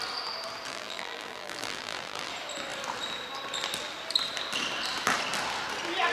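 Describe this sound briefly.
Futsal being played in a large sports hall: the ball is kicked and bounces on the wooden floor in repeated sharp knocks, and players call out to each other.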